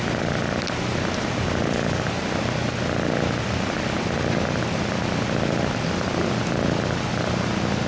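Kitten purring steadily close to the microphone, the purr swelling softly with each breath about once every second or so.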